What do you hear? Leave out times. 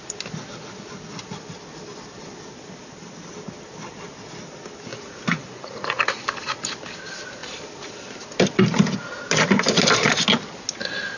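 Small handling noises of card pieces and a plastic squeeze bottle of liquid glue on a craft mat.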